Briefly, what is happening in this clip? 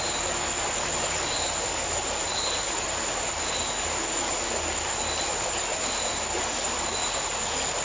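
Steady high-pitched drone of a summer insect chorus over the even rush of a small stream.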